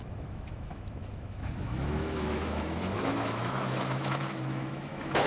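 A dark SUV's engine revving up as it pulls away, its pitch climbing and then holding. Near the end, a single loud gunshot.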